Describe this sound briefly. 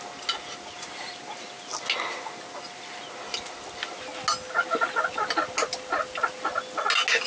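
Sharp clicks and taps of a knife working over a metal pot as food is cut, with a hen clucking in short runs.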